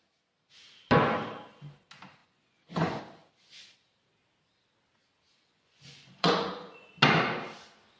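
Kitchen cabinet doors being shut: four sharp knocks, two spread apart early and two in quick succession later, with a few lighter clicks between them.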